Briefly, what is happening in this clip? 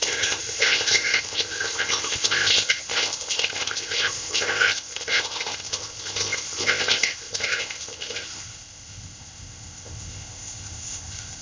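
Sea snails in their shells being stir-fried in a wok with a wooden spatula: the shells clatter and the spatula scrapes over a steady sizzle.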